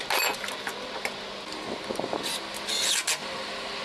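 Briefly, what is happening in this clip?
Wooden double gate being closed and fastened: scattered knocks of wood and clacks of metal bolts and latch.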